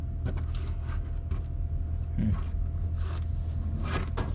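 Scattered small clicks and scrapes of a screwdriver and hands working on an inverter's terminal screws, with a cluster of quick clicks near the end. Under them runs a steady low hum.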